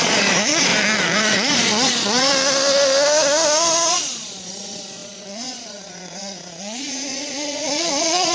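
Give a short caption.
Kyosho Mad Armour radio-controlled monster truck driving back and forth, its motor revving up and down over and over in rising and falling pitch. It grows loud several times as it comes close and drops away as it runs off down the field.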